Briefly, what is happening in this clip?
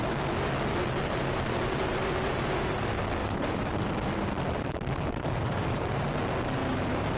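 IMCA dirt modified race car's V8 engine running hard, heard from inside the cockpit, its pitch rising and falling as the throttle comes on and off, with wind buffeting the microphone.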